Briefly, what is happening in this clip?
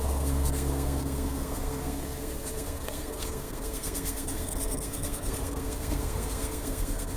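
Faber-Castell Polychromos colored pencil scratching lightly on paper in small shading strokes, with a low steady hum underneath.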